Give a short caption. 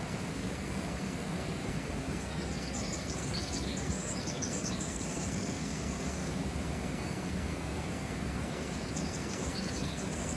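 Steady rush of a fast mountain creek tumbling over rocks.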